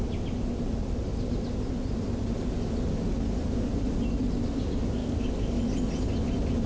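Steady low outdoor rumble with a faint hum running through it, and a few faint bird chirps, including a quick run of chirps about five and a half seconds in.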